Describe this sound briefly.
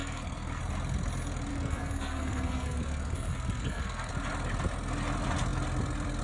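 Case 445CT compact track loader's diesel engine running under load as it pushes gravel and raises its bucket.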